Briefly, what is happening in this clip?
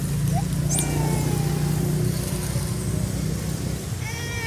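Infant long-tailed macaque crying.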